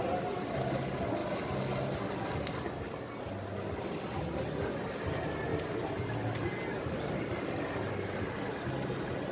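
Steady background din of a busy market, with a faint high whine and indistinct low sounds beneath it.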